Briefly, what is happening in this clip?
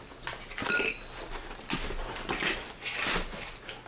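Light ticks and scrapes of a hex key turning a small screw into a metal dual-gear extruder housing.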